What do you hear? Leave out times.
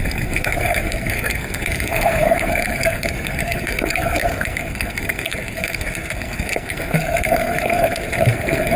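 Underwater sound through a GoPro's waterproof housing.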